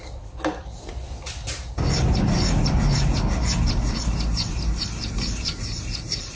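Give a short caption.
Hand-cranked manual case trimmer cutting the neck of a .308 Winchester brass case.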